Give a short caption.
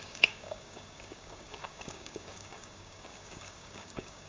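Close-miked biting and chewing of a fried cheese ball.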